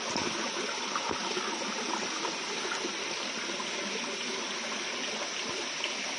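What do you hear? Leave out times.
Shallow rocky creek trickling and gurgling over stones, a steady rush of water, with a few scattered sharp clicks.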